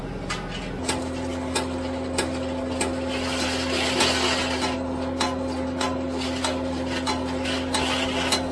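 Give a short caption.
An engine or motor hums steadily while old barbed wire clinks and scrapes against the steel spokes of a homemade wire-winding reel.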